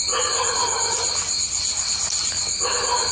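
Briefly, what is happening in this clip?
Insects chirring steadily in high, pulsing tones.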